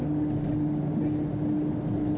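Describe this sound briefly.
Chiba Urban Monorail Urban Flyer 0-series suspended monorail car running between stations, heard from inside the cabin.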